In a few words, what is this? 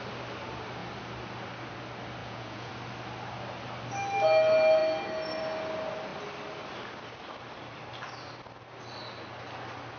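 elevator chime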